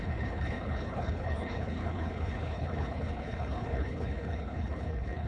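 Canadian Pacific diesel locomotive running close by: a steady low engine rumble with a faint thin whine above it.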